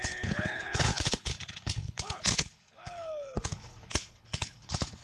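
Black-powder rifle-muskets firing blanks: many shots cracking out in quick, irregular succession from about a second in. Men's voices are shouting in long held yells at the start.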